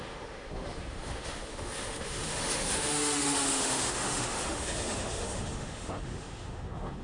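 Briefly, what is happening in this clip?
Beech 200 Super King Air's twin PT6A turboprops passing low overhead on approach to land.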